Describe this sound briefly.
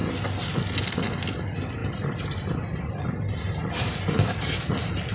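Newborn kittens shuffling and suckling against their nursing mother in a cardboard box.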